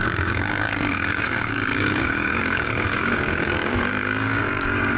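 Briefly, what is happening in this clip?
Honda TRX450R quad's single-cylinder four-stroke engine running hard under race load.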